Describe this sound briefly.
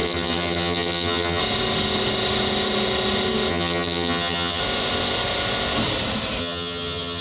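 Brown & Sharpe Micromaster 618 surface grinder running under power, its motors humming steadily with several constant tones while the table travels on its hydraulic feed.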